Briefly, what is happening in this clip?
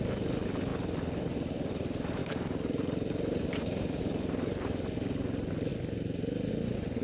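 Off-road motorcycle engine running steadily while riding a rough, muddy trail, with a few sharp knocks from the bike over the ruts.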